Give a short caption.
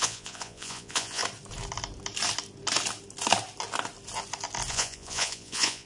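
Clear plastic cling wrap crinkling and tearing in irregular crackles as it is peeled by hand off a packaged LED strip reel.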